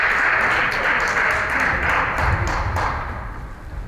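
Spectators clapping and cheering in a gym after a volleyball point is won, the applause dying away over about three seconds.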